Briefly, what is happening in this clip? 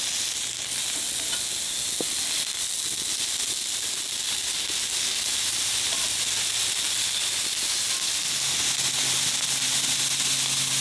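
Pork belly strips sizzling on the hot ridged plate of a Snow Peak Grill Burner: a steady high hiss of frying fat with scattered sharp pops and spits.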